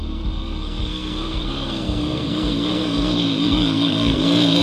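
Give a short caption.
Off-road motorcycles riding through a shallow river, their engines running with a wavering pitch as the riders work the throttle.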